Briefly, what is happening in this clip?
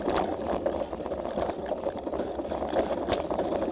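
Mountain bike descending a dirt trail, heard from a camera mounted on the bike: a steady rushing of tyres and air, with frequent sharp rattling clicks from the bike jolting over bumps.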